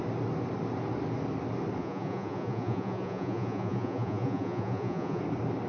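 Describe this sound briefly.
Steady low background rumble with no change or breaks, the kind of room or machine noise that fills a quiet room.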